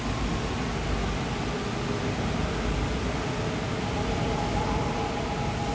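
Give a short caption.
Seoul Subway Line 4 electric train running through the station without stopping, with a steady rumble of wheels on rail.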